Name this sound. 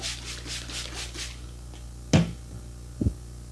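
hands rubbing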